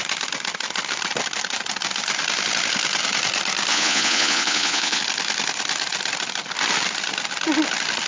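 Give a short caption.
Playing cards taped to a child's bicycle flapping against the wheel spokes as it is pedalled: a rapid clicking that runs together into a continuous motorbike-like rattle.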